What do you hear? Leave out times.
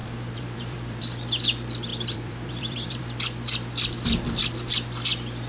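Muscovy ducklings peeping in quick clusters of short, high chirps while brooded under the hen, over a steady low hum.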